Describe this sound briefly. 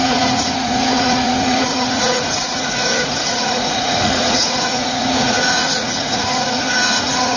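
Wood-carving machine (CNC router) cutting into wood: a steady tone from the spinning spindle over the continuous rasp of the cutter.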